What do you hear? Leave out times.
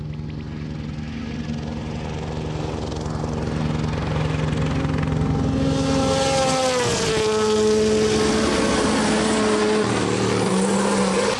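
WRC Rally1 cars, Toyota GR Yaris and Ford Puma with turbocharged 1.6-litre four-cylinder engines, flat out on a gravel stage.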